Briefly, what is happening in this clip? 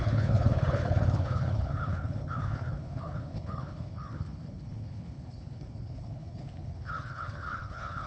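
Harsh animal calls repeated in quick runs.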